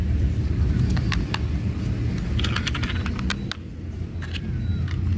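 Scattered sharp clicks and taps of hard plastic toy airliner parts being handled and fitted together, with a quick run of clicks about halfway through, over a steady low rumble.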